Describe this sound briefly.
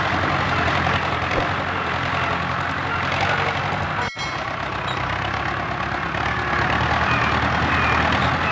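A heavy vehicle engine, such as a tractor's, running steadily.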